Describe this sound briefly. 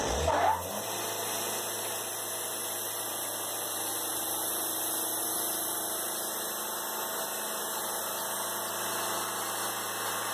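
Wood-Mizer band sawmill's engine running steadily.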